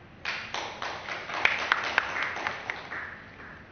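A small audience clapping briefly: scattered, uneven hand claps that start about half a second in and die away after about three seconds.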